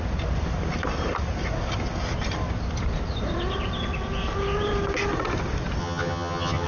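A cat's low, drawn-out warning yowl with a wavering pitch, lasting over a second about three and a half seconds in: one cat objecting to another coming too close. A few sharp clicks are heard, two about half a second in and a louder one just after the yowl.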